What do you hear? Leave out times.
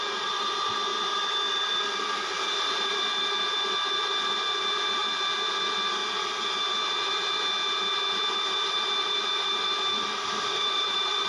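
Harrison M250 lathe running steadily, its spindle turning with a constant whine made of several high tones.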